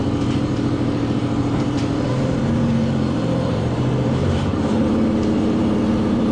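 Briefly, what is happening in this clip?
Interior sound of a JR Hokkaido H100 'DECMO' diesel-electric railcar under way: the steady drone of its diesel engine-generator.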